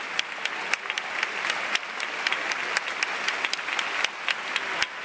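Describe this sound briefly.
Large audience applauding steadily, with many sharp individual claps close to the microphone standing out from the mass of clapping.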